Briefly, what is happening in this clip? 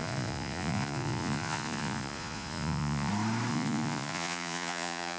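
Toyota Land Cruiser engine revving hard and falling back over and over, its pitch rising and dropping in about five swells. The engine is working under load as the 4x4 claws its way up a muddy rut.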